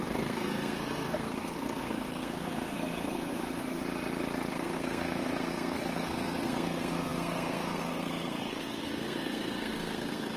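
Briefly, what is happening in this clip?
Snowblower's 8 hp Briggs & Stratton Intek engine running steadily at speed while the machine throws snow out of its chute.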